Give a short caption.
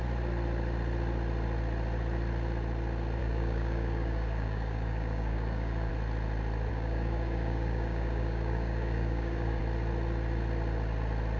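A vehicle engine idling sound, a steady low drone with no change in speed, with a fainter higher hum that comes and goes.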